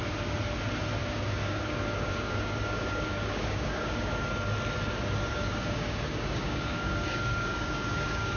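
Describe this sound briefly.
A 1400 kW pulverised coal and wood powder burner firing, with its blower fan running: a steady, loud rush of flame and air with a low hum and a thin steady whine, unchanged throughout.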